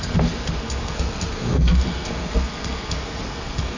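Light computer mouse clicks scattered through, with two louder short knocks, about half a second and two seconds in.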